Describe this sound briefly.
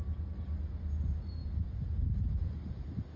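Outdoor background with a low, uneven rumble and a few dull knocks, and several faint, short high bird chirps.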